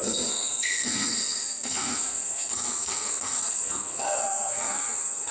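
Steady high-pitched insect chirring, with a few faint knocks in the background.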